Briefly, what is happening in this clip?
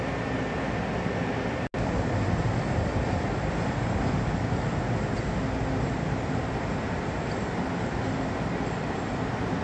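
Chicago "L" rapid transit train at an underground station platform: a steady rumble and hum of the train.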